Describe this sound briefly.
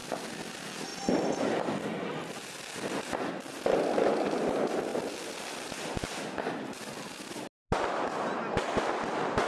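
Fireworks and firecrackers crackling and banging in a dense, near-continuous barrage of sharp cracks.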